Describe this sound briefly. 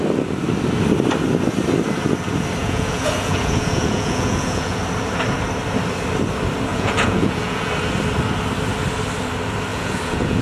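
Heavy diesel earthmoving machinery working: large excavators' engines and hydraulics running under load while loading dump trucks, a steady rumbling din with a couple of sharp knocks.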